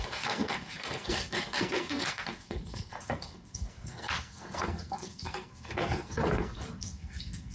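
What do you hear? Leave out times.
Cardboard Lego box being pawed, pushed and tipped up by a cat on a rug: irregular scrapes, taps and knocks of the box.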